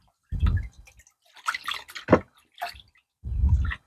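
Water sloshing and dripping in a gold pan as it is handled, with a few dull knocks and one sharp click a little past the middle.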